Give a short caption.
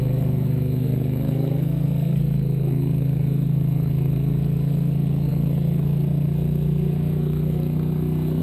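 850 H.O. ATV engine running steadily at a fairly even pitch, with small rises and dips in revs, as the quad rides through a shallow rocky river with water splashing around its wheels.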